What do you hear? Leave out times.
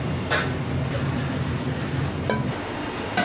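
Wet minced-meat topping scooped and dropped into a stainless steel pot, squishing and slopping, with a few sharp knocks against the metal.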